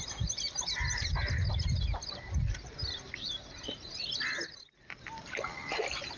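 Birds calling and chirping, with a few louder honking calls among many short high chirps, over low rumbles of wind on the microphone that are loudest between a half and two and a half seconds in.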